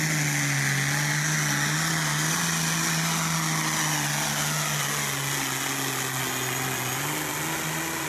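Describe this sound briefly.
Diesel pulling tractor's engine at full throttle, dragging a weight-transfer sled down the track.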